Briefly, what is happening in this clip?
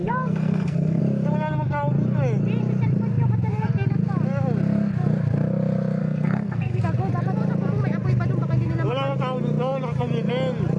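Several people talking at once over the steady low hum of a motorcycle engine idling close by.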